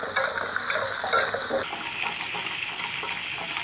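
Garlic cloves and shallots sizzling in a little oil in a stainless steel wok while a metal spatula stirs and scrapes against the pan. About two seconds in, the scraping mostly stops and a steady sizzle carries on. The aromatics are being sautéed until fragrant.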